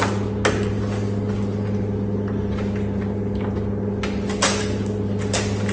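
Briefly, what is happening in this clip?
Scattered clicks and knocks of enclosure parts and hardware being fitted to a side-by-side's door, over a steady electrical hum.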